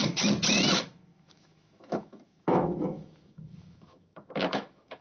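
Cordless drill briefly spinning a screw out, its motor whine rising for a moment, followed by a few separate knocks and clunks of the tool and cover being handled.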